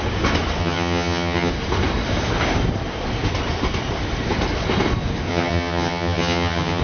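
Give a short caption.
A freight train of covered bogie hopper wagons rolling past at close range: a steady rumble with the wheels clattering over rail joints.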